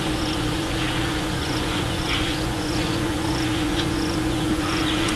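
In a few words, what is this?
outdoor ambience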